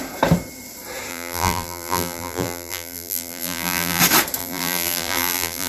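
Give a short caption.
A table knife scraping butter across slices of dry toast.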